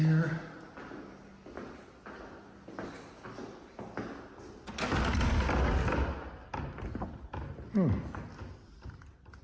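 Footsteps along a hallway, then a door's lever handle and latch clicking and the door pushing open with a thud about four and a half seconds in; that is the loudest sound.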